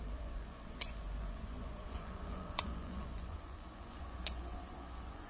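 Button clicks on an Mlife M120S box mod: three sharp clicks, a little under two seconds apart, as it is fired and answers each press with an atomizer short error.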